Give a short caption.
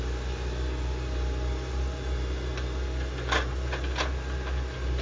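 Hydraulic excavators, the nearest a Komatsu, running their diesel engines steadily as they dig. A low drone carries through, with scattered sharp knocks now and then.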